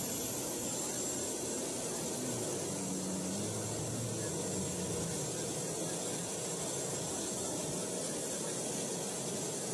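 Gas-turbine (helicopter-engine) motorcycle running loud and steady, with a high turbine whine over a dense rush, as it holds its rear tyre spinning in a standing burnout. Near the end a high whine drops steeply in pitch.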